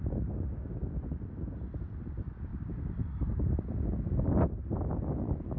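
Wind buffeting the microphone in loud, uneven gusts, with the strongest gust a little under four and a half seconds in.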